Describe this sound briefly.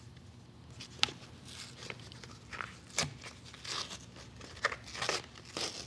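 Fabric lining and stiffening support material being peeled and torn away from a handbag's leather panel by hand: soft, irregular ripping and crinkling, in short uneven bursts.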